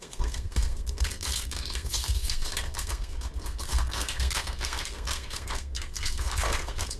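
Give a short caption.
Foil trading-card pack wrapper crinkling and crackling as gloved hands tear it open.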